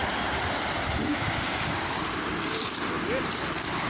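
Steady road traffic noise: cars passing on a highway, a constant wash of tyre and engine sound.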